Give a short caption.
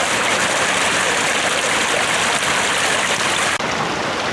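Shallow creek running over stones and gravel, a steady rush of water.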